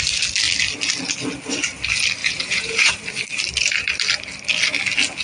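Hands handling plastic makeup packaging and small containers: a run of light clicks, crinkles and rattles, with bangles clinking on the wrists.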